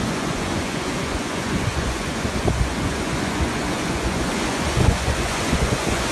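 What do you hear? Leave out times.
Floodwater rushing through a spillway in a steady, loud rush of white water.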